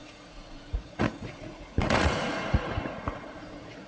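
Handling noise close to a microphone: two knocks about a second in, then a loud sharp thud about two seconds in followed by about a second of rustle, and a couple of light knocks after it. A faint steady hum runs underneath.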